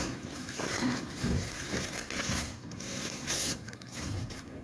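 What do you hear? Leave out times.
Hands handling an instruction booklet and a thin plastic wrapper.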